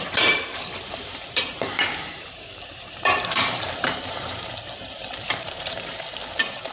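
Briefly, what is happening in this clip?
A spoon stirring thick chicken curry in a metal pot, with scattered knocks and scrapes against the pot. Underneath is a soft sizzle of the gravy bubbling in its ghee during the final frying, as the oil rises to the top.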